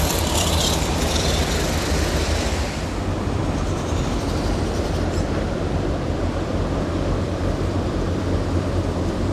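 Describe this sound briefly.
Electric motor and geartrain of a scale RC rock crawler whining as it crawls over rocks, the whine changing pitch with the throttle, over a constant low rumble.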